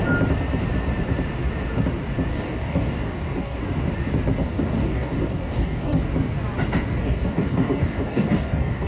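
Electric train running along the track, heard from inside the driver's cab: a steady low rumble of wheels on rail, with a few sharp wheel clicks in the second half.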